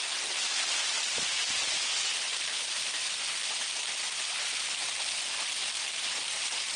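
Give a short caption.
Heavy rain mixed with hail in a summer storm, a steady dense hiss of it striking pavement and a quilt-covered car.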